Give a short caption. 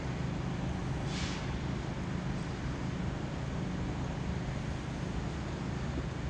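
Steady low rumble of engines.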